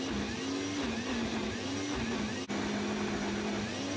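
Smoothie-maker blender running, its motor churning a thick mixture of chickpeas and olive oil into hummus. The motor's pitch keeps rising and dipping, and it breaks off for an instant about two and a half seconds in.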